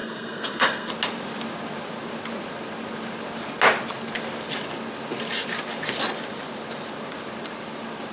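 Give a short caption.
A hobby knife blade pressed down through a thin styrene strip onto a cutting mat, giving sharp clicks.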